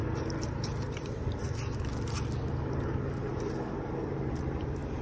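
Steady low background rumble, with faint irregular clicks and scrapes from a metal lure and hook being worked free of a small bass's mouth by hand.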